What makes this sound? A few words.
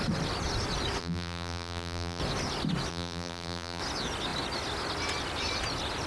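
birds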